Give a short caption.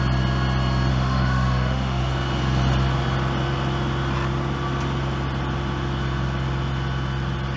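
Old 1981 tractor engine idling steadily.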